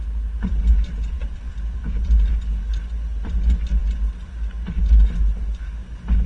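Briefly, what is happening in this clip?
Uneven low rumble of wind buffeting and road noise on a camera riding at the back of a moving car. Scattered light knocks and clicks come from the bike and its platform hitch rack jostling as the car drives.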